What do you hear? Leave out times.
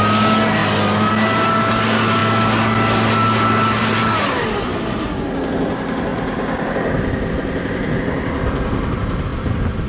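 Cifarelli backpack mist-blower's small two-stroke engine running at high throttle with a steady high whine, blasting air to clear a clogged tractor radiator screen.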